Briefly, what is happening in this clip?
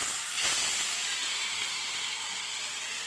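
Dried fish sizzling steadily in hot oil in a pan over a wood fire.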